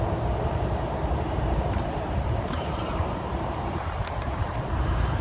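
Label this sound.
cricket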